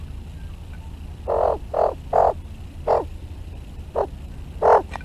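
Australian magpie giving short, harsh, croaky calls: seven in an uneven run starting about one and a half seconds in, the loudest near the end.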